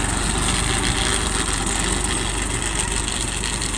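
TAFE 45 DI tractor's diesel engine running steadily as it pulls a rotary tiller.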